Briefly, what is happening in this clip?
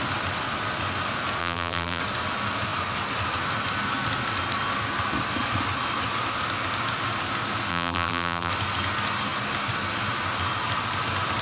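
Long model train of autorack cars rolling past on a model railway: a steady whirr of running wheels with many rapid, light clicks from small wheels crossing the rail joints.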